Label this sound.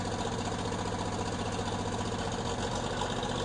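truck engine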